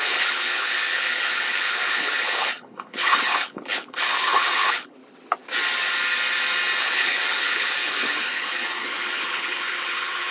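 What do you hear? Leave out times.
Kärcher pressure washer running, its pump motor whining steadily under the hiss of the water jet on concrete.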